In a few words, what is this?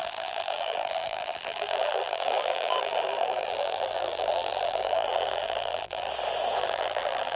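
weather radio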